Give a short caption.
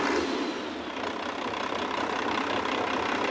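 International DT466 turbocharged inline-six diesel engine running just after a restart.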